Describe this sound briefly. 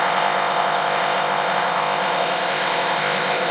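Suzuki GSX-R600 inline-four engine running at a steady cruising speed, a high, even whine heard from the bike itself.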